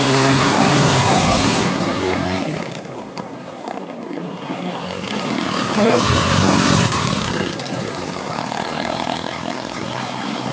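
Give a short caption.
Small racing engines of several minibikes running hard on a dirt oval, their pitch rising and falling as they pass and as the riders throttle on and off through the turns.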